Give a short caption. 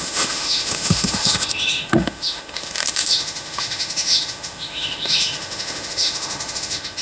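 Fingers and a stick working damp, crumbly potting mix in a plastic bucket to make a planting hole: scattered soft crackling and rustling.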